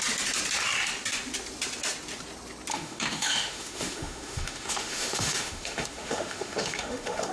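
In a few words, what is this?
dog eating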